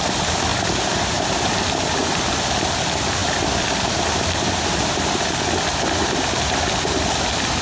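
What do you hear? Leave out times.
Fountain jets spraying and splashing into a pool: a steady rush of falling water.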